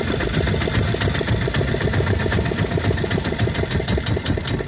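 Fishing boat's engine running with a rapid, even putter, which falls away at the very end.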